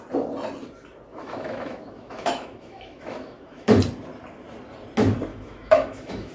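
Eating at a table: a few sharp knocks and clinks of a metal serving spoon against a ceramic serving dish, the loudest about three and a half seconds in, with quieter handling and eating noises between.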